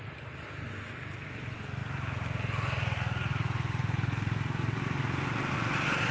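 A motor vehicle approaching, its engine hum and road noise growing steadily louder from about one and a half seconds in.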